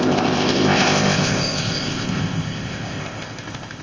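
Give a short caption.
Film soundtrack of a Lotus Esprit sports car's engine revving hard, its pitch climbing and falling with the gears, under heavy road noise. A helicopter is mixed in at times.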